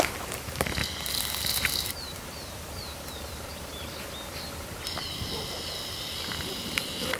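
A camcorder's zoom motor whining steadily and high-pitched, for about a second starting half a second in, then again from about four and a half seconds in until near the end, as the lens zooms in and back out. Between the two whines come a few faint, short, falling chirps. A single sharp tap comes just after the start.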